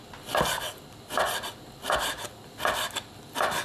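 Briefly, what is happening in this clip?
Chef's knife cutting raw beef brisket into chunks on a wooden cutting board.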